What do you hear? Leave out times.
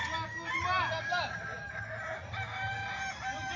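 Several Kukuak Balenggek roosters crowing at once. Their long crows overlap, each made of repeated rising-and-falling syllables.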